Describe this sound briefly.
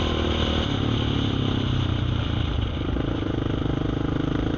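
Off-road bike engine running under way, its revs rising and falling with the throttle and gear changes, with a brief drop in the engine note a couple of times. Wind rushes over the helmet-mounted microphone.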